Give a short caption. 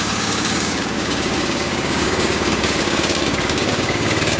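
A 1976 Rover Prince 19 rotary lawn mower's small petrol engine running steadily, just started cold after a long period of storage.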